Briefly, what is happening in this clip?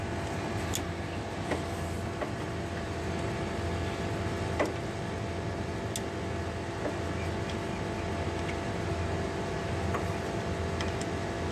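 Steady mechanical hum in the background, with a few sharp, isolated metallic clicks and knocks as a ratchet and wrench tighten the bolts holding a condenser fan motor to its steel mounting bracket.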